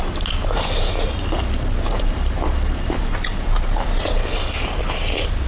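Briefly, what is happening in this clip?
Close-miked mouth noises of a person chewing and biting food, with many small sharp crunches and wet clicks.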